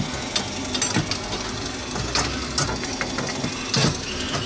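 Steel rotisserie spit in a stainless steel smoker clicking and knocking irregularly, about half a dozen times, in the drive socket of its small electric motor, over a low steady hum. The spit's tip is filed unevenly, so it sits loosely in the socket.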